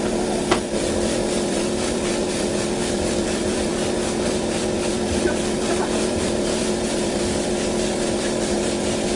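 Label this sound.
spray gun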